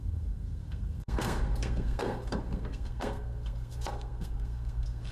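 A steady low hum, then after a cut about a second in, scattered sharp knocks and clicks from people shifting and stepping in a crowded corridor, about half a dozen spread over several seconds.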